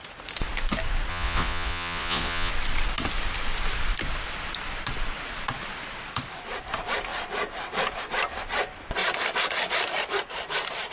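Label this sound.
hand saw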